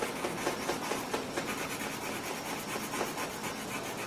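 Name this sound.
coloured pencil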